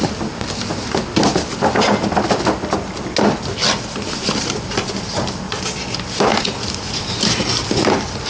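Large cardboard doll box being handled and opened on a wooden floor: scattered taps, scrapes and rustles of cardboard, with a few louder knocks as the box is tipped and the inner box slid out.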